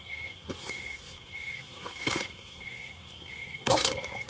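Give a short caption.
Night insects chirping steadily.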